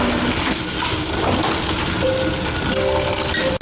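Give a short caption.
Water boiling in a stainless steel pot.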